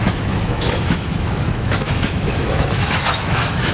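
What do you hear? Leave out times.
CSX EMD GP40-2 and GP38-2 diesel locomotives rolling slowly past close by with a boxcar: a loud, steady diesel rumble under repeated clicks and clanks of wheels over rail joints, with a faint thin wheel squeal.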